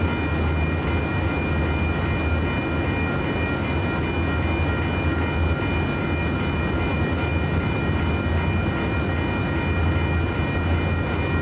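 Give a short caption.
Freight train of intermodal cars rolling through a grade crossing, with a steady low rumble and a continuous high-pitched ringing tone on top.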